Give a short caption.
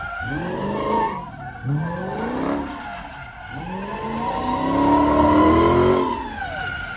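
A muscle car's V8 engine revving hard in repeated surges while it spins donuts, its tires screeching steadily against the pavement. The revs rise and fall in several waves.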